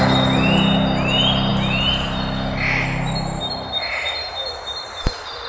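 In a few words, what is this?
woodpecker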